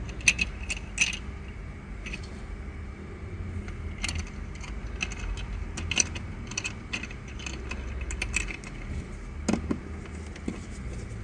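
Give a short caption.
Black plastic pieces of a Crazy Octahedron Plus twisty puzzle clicking and clacking against each other as it is assembled by hand.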